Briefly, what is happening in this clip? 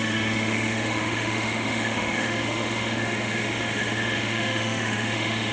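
Engine of a heavy road-building machine running steadily at an even pitch.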